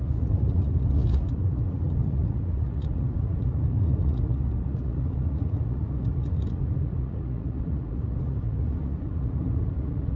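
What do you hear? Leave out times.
A car driving steadily on an asphalt country road: a continuous low rumble of tyres and engine.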